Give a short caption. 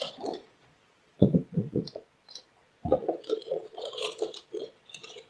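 Clear plastic packaging, a blister tray and plastic wrap, crinkling and crackling faintly as it is handled.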